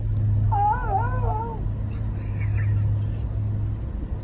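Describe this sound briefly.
A man singing along without clear words, his voice wavering and sliding in pitch in short phrases, over a steady low hum.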